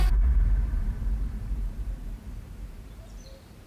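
A deep, low rumbling boom that comes in about a quarter of a second in and fades away slowly over the next few seconds, the kind of sub-bass hit used to close a promotional video.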